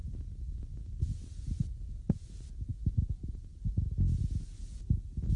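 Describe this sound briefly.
Low, steady rumble on a phone microphone filming outdoors, with irregular dull thumps scattered through it.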